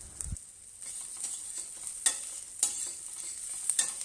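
Wood ear fungus, garlic, ginger and scallion sizzling in oil in a stainless steel pan, with a steady hiss, while a metal spatula stir-fries them, scraping and clicking against the pan several times.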